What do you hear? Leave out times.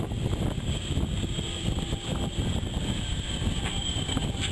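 Steam tank engine running slowly past at close range: a continuous heavy low rumble with a few sharp metallic clanks, overlaid by wind buffeting the microphone.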